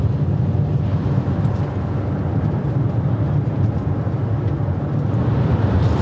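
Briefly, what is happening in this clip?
Road and engine noise of a moving car heard from inside the cabin, a steady low rumble that gradually grows louder.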